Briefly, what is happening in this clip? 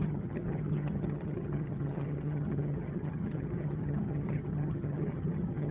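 Pedal boat under way: a steady, even rush and splash of water along the hull, with no break.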